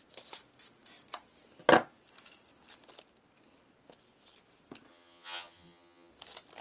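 Hard ration pouch being cut open with a knife blade: irregular short cutting and crinkling strokes, with one sharp knock nearly two seconds in.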